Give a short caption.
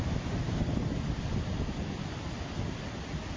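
Tortum Waterfall: the steady rush of a large waterfall pouring into its pool, with an uneven low rumble beneath.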